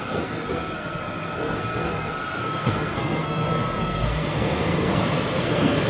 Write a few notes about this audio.
train, station, message pass sanitaire info covid 19 sncf, passenger, captation Zoom H4n